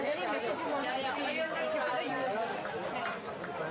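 People talking: overlapping chatter of several voices.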